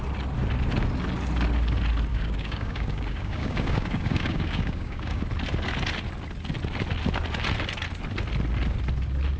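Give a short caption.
Wind buffeting an outdoor microphone: a steady low rumble with crackling.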